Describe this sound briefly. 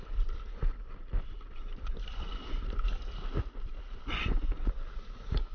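Wind buffeting an action camera's microphone over seawater rushing and splashing around a stand-up paddleboard in the surf, with scattered knocks of the paddle and board.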